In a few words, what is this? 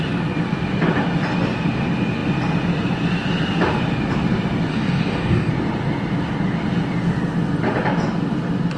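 wind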